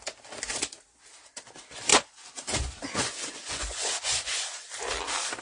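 A paper tissue rustling and rubbing over a paper pocket, wiping away excess glue, with a sharp click about two seconds in and a few soft thuds on the work surface.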